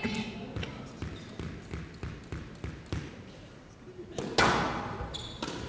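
Squash rally: a run of sharp knocks as the ball is struck by the rackets and hits the court walls, at uneven intervals. A louder rush of noise comes about four and a half seconds in.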